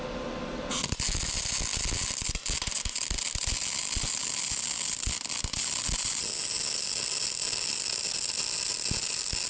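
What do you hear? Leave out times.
Shop sounds cut together from several clips.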